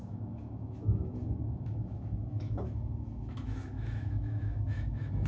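Low rumbling ambient drone from a film soundtrack, with scattered small clicks and a single thump about a second in. Near the end a rising swell builds into a sharp hit.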